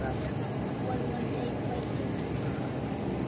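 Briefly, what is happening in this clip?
Steady roar of jet engines and rushing air inside the cabin of a jet airliner in its climb after takeoff.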